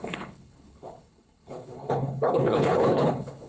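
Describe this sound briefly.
Snooker cue tip striking the cue ball with one sharp click.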